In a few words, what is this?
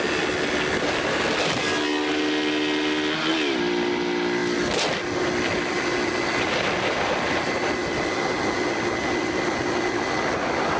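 motorcycle engine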